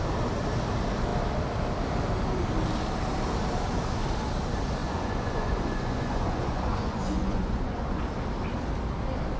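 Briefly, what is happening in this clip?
Steady road traffic noise from cars passing on the station's access road, a continuous low rumble with no breaks.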